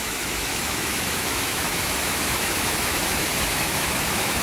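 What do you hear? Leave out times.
Rushing water of a mountain stream swollen into a flood by heavy rain: a dense, steady wash of water noise.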